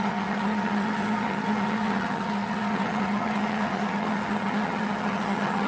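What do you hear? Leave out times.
CMC triple roller bar mixer running at high speed.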